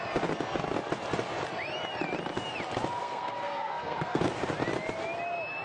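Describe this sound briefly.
A fireworks display going off in dense, rapid bangs and crackles, with spectators' voices shouting and whooping over it.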